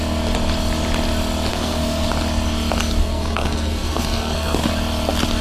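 A steady, even engine hum from a running motor, unchanging throughout, with scattered sharp clicks and ticks over it.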